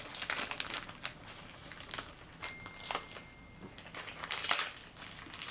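Crinkly plastic wrapper being torn open and crumpled by hand: an irregular run of sharp crackles and rustles.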